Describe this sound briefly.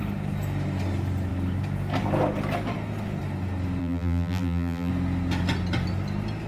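Backhoe loader's diesel engine running steadily under load while it knocks down a brick house, with several crashes of falling masonry and rubble.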